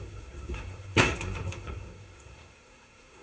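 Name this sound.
cat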